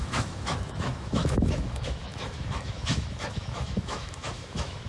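Norfolk & Western 611, a J-class 4-8-4 steam locomotive, chuffing in an even rhythm of about three exhaust beats a second as it approaches. There is one louder thump about one and a half seconds in.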